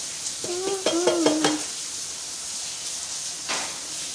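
A pot of egusi soup sizzling on the stove while a metal spoon stirs and scrapes against the metal pot, giving a short squeak with clicks about a second in. A single knock comes a little before the end.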